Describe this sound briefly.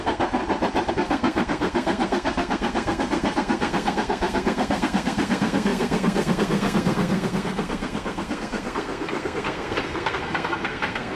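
A GWR steam tank locomotive hauling a goods train, its exhaust beating in a steady rhythm.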